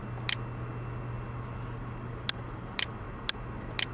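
Computer mouse clicking: about six single, sharp clicks at uneven spacing, over a low steady hum.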